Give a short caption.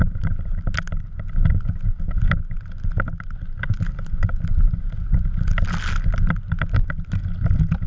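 A drift trike ridden over snow: heavy wind buffeting on the camera microphone, with constant rattling, knocking and scraping as the trike's hard plastic-sleeved rear wheels slide over the snow.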